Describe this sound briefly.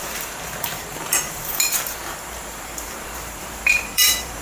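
Metal spoon clinking and scraping against a plate as someone eats, about seven light, separate clinks spread through.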